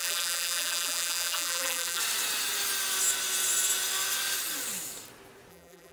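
Foot-pedal-controlled rotary tool with a diamond grinding bit, whining as it grinds down the epoxy repair on a thin porcelain petal. Its pitch drops about one and a half seconds in, and it spins down and stops shortly before the end.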